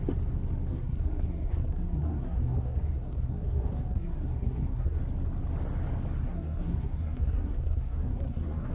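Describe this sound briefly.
A boat's engine running steadily, a low even hum, with voices now and then.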